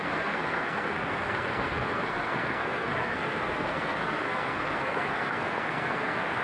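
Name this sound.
stream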